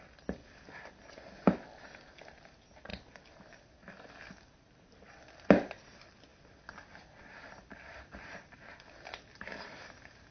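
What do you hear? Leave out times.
Kitchen handling noise while cooking.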